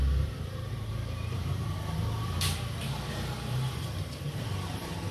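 Low steady rumble with one sharp click about halfway through.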